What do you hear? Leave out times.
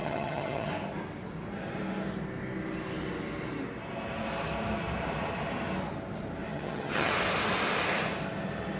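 Mitutoyo coordinate measuring machine moving its bridge and Renishaw PH10T probe head under joystick control: the axis drives whir, changing in pitch as the axes start and stop, over a steady hiss of air.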